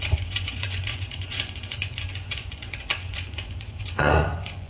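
Wooden rolling pin rolling chapati dough on a kitchen worktop: a run of light clicks and taps over a steady low hum, with one loud knock about two-thirds of the way in, as the pin is set down on the counter.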